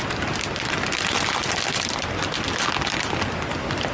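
Plastic packaging crinkling irregularly with many sharp crackles as hands handle a packet of soba noodles, loudest in the middle.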